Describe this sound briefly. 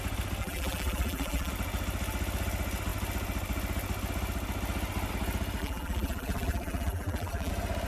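AKT 250 TT AdvenTour motorcycle engine idling steadily.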